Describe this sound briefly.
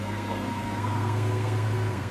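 Lamborghini Veneno Roadster's V12 engine running at low revs with light throttle as the car creeps up a loading ramp.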